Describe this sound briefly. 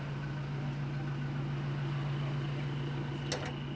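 A vehicle engine idling with a steady low hum.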